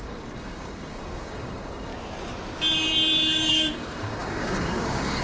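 A vehicle horn sounds once, midway through, a steady honk of about a second that cuts off sharply, over continuous street traffic noise. A lower, steady engine drone comes in near the end.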